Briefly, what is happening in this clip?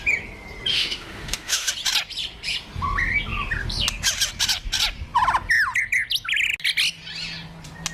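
White-rumped shama (murai batu) giving aggressive fighting calls: dense strings of harsh rattling clicks ('kretekan') and sharp shot-like notes ('tembakan'), mixed with quick downward-sliding whistles.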